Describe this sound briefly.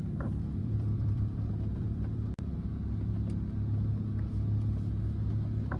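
4x4 SUV engine running steadily under load while driving through deep mud, heard from inside the cabin, with now and then a short knock of mud thrown against the windscreen and body.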